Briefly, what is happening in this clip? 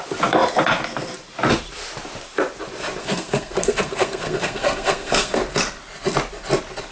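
Svante Djärv drawknife shaving the handle of a green maple spoon blank clamped in a shavehorse: repeated scraping strokes, each peeling a shaving, with sharp clicks between them.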